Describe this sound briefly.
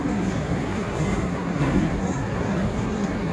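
Moscow metro train running through the tunnel, heard from inside the carriage: a steady, loud running noise of wheels on rails.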